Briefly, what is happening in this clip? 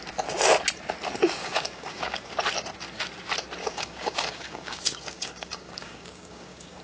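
Close-miked eating.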